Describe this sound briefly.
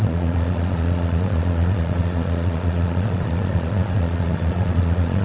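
Steady low rumble heard inside a car's cabin.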